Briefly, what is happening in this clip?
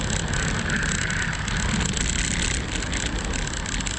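Wind rushing over the microphone of a camera on a road bike during a fast descent, with tyre hiss on the asphalt.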